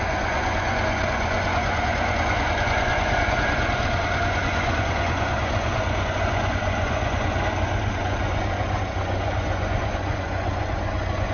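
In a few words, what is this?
van engine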